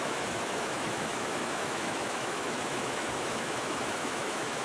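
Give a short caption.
River rapids and small waterfalls rushing over rock.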